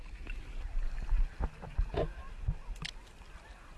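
Seawater sloshing and lapping against a paddleboard and its waterline action camera, with several short splashes over a steady low rumble of water on the microphone.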